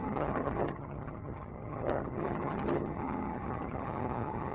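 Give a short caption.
Race car engine, heard from inside the car, revving hard with its pitch climbing and dropping again and again as it accelerates and shifts gears on a dirt course. Sharp knocks of stones and bumps hitting the car are scattered throughout.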